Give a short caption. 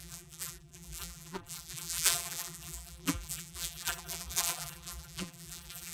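Panini Prizm basketball card packs being ripped open one after another: foil wrappers crinkling.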